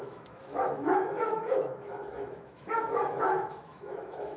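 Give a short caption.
Dogs barking in a shelter kennel, in clusters of short barks with pauses between.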